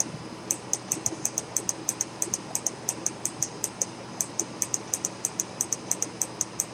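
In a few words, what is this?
mouse wheel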